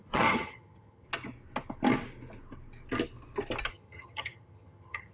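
Heavy metal test fixture being opened by hand: a loud clunk that rings briefly about half a second in, then a run of smaller clicks and knocks as its top is swung up.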